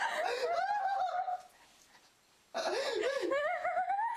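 A man laughing in high-pitched giggles, in two bouts with a short pause about two seconds in.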